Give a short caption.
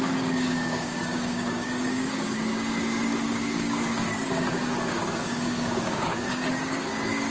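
Kenwood kitchen machine's motor switched on and running with its coarse grater attachment fitted for shredding carrots.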